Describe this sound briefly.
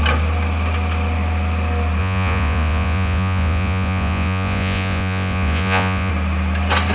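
Mitsubishi MS120 excavator's diesel engine running steadily under digging load, with short hydraulic whines coming and going as the boom and bucket move.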